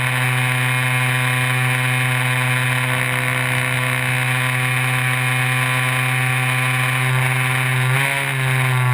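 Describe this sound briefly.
Electric motor and propeller of a FunCub RC airplane, heard from a camera on board: a steady motor whine over wind hiss, its pitch dipping and rising again a few times as the throttle changes.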